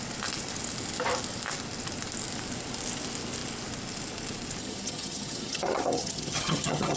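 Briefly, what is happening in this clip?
Blackened pompano pieces and oil sizzling in a hot skillet.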